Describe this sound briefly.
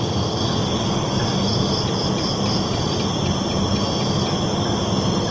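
Night insect chorus: crickets and other insects trilling steadily in several high tones, with a pulsing trill on top.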